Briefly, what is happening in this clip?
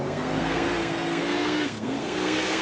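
Two drag-race cars, one a Fox-body Mustang, accelerating hard down the strip and past.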